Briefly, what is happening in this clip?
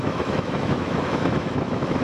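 Suzuki V-Strom SX 250's single-cylinder engine running steadily at cruising speed under a loud, steady rush of wind on the microphone.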